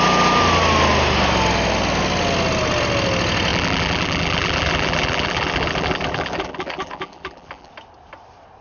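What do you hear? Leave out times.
Generac 20–22 kW home standby generator's air-cooled V-twin engine running steadily.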